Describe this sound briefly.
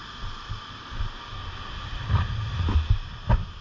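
Rain falling steadily as an even hiss, with gusts of wind buffeting the microphone in irregular low thumps.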